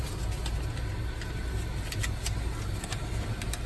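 Steady low drone of an idling engine, with a few light clicks on top.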